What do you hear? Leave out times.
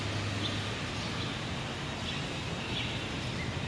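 Steady background hum of a near-empty railway station waiting hall, with a few faint, short high chirps scattered through it.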